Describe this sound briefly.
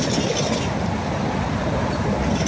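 Freight cars of a manifest train rolling past, with a steady rumble of wheels on rail.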